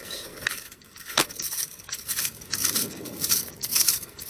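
Bicycle rattling and crunching as it rides over rough ground, its wheels clogged with mud, with a sharp click about a second in.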